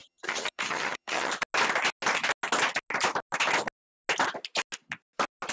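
Audience applauding: dense clapping for about three and a half seconds, thinning to scattered single claps near the end.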